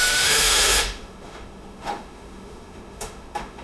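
Cordless drill with a nut driver running for about a second, its motor whining as it backs a cover screw out of the cabinet, followed by a few faint clicks.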